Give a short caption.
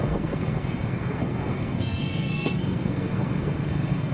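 Steady engine drone and road noise from a vehicle driving through city traffic.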